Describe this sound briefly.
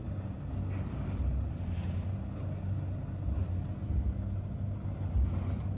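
Heavy diesel machinery running steadily while a grapple loader drops scrap metal into an end dump trailer.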